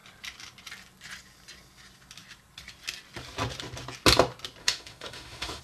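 Plastic parts of a Transformers action figure clicking and rattling as they are handled and snapped into place, with a quick run of louder clicks a little past halfway.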